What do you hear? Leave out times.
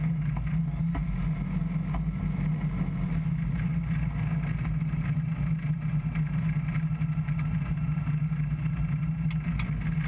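Ultralight aircraft's piston engine and propeller running steadily, heard from inside the open-frame cockpit with a strong low hum.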